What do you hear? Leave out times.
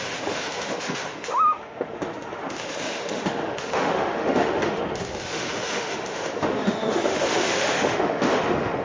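Fireworks and firecrackers going off all around: continuous dense crackling and bangs.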